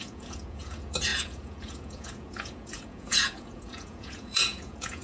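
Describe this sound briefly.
A utensil stirring a sour-cream-dressed salad in a glass bowl: soft wet scraping.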